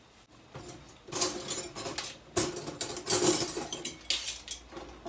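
Dishes and cutlery clattering: bowls knocking on the counter and spoons rattling as they are taken from a kitchen drawer.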